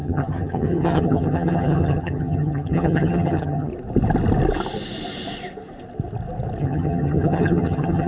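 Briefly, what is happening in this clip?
Scuba diver breathing through a regulator underwater.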